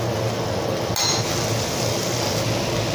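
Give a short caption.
Steady sizzling of food frying in a pan.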